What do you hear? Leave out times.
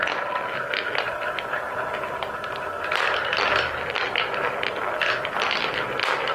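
Wooden balls rolling and clattering in a carved wooden marble-run bowl and along wooden track: a steady rolling rumble with many small clicks as the balls knock against each other and the wood.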